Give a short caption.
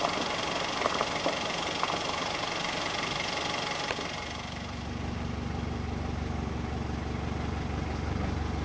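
Off-road vehicle driving over a gravel forest track, heard from inside the cabin: steady engine and road noise with scattered knocks and rattles.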